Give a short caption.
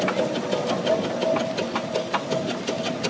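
Steam road roller running as it drives past towing a living van: its engine clatters with fast even beats over a steady hum, with some steam hiss.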